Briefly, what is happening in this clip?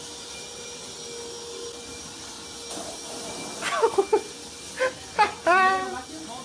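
A wet/dry shop vacuum running steadily with a constant whine, over a steady hiss of water spraying from under a sink.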